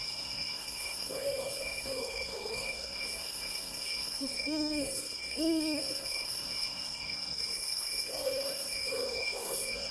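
Owl hooting in short groups of about three calls, spaced a few seconds apart, over a steady high chirring of crickets or other night insects.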